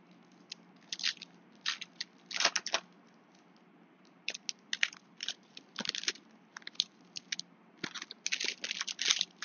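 Foil wrappers of trading-card packs crinkling and rustling in irregular bursts as they are handled and opened, beginning about a second in and thickening near the end.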